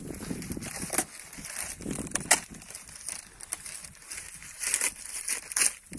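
Plastic wrapping crinkling and rustling as wrapped packages are handled and pulled at, with scattered sharp clicks and knocks.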